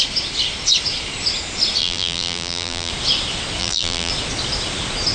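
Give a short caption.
Small birds chirping and calling in quick, short notes throughout.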